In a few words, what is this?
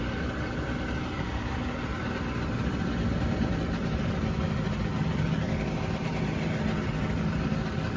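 aircraft engine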